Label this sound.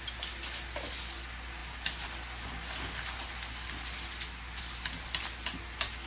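chopsticks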